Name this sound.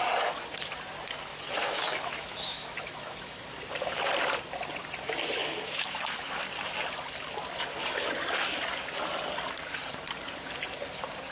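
water splashing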